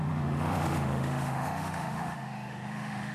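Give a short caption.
Rally-raid car's engine running hard as the car accelerates past on a sandy track.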